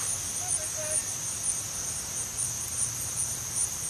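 Summer insects singing: a steady high-pitched buzz with a second, higher call that pulses about twice a second, over a low steady rumble.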